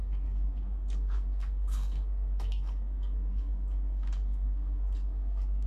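Close-up eating sounds: wet chewing and lip smacks, with scattered short clicks, over a steady low hum.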